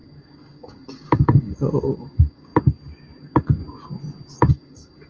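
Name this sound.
computer mouse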